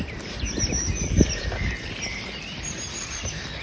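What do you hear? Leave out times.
Birds chirping in short repeated phrases, over irregular low thuds of footsteps from walking.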